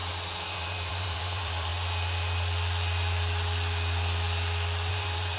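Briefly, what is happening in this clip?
Rupes dual-action polisher with a foam pad running at a steady speed while polishing car paint. It runs in two long stretches, each cutting off suddenly, with quiet in between and after.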